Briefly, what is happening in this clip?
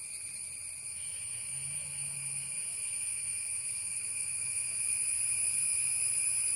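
Tropical forest ambience dominated by a steady, high-pitched insect drone from cicadas or crickets, held at a few fixed pitches.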